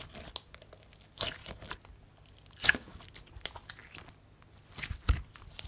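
Hands squeezing and stretching a thick clear slime full of fishbowl beads, giving short sticky squishing sounds in about six bursts a second or so apart.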